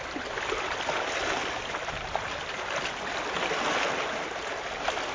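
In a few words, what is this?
waves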